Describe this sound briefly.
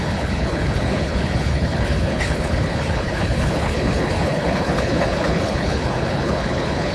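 CSX freight train rolling past at close range: a steady rumble and clatter of steel wheels on rail as covered hoppers and tank cars go by, with scattered clicks.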